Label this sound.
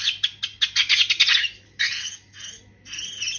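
slime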